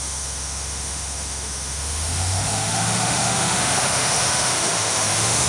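1973 Corvette Stingray's Chevrolet V8 idling, then about two seconds in the throttle is opened by hand at the carburetor and the engine rises to higher revs, holding there with its speed wavering up and down. The engine is running again after sitting for 25 years.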